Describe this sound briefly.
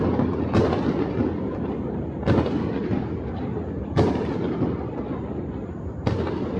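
Fireworks going off across a city, many at once: a quieter start.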